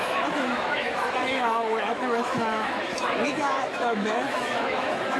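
Restaurant dining-room chatter: many overlapping voices talking at once, cutting in suddenly after a moment of silence.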